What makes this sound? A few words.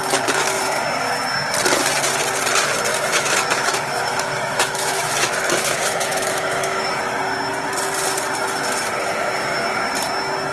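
vacuum cleaner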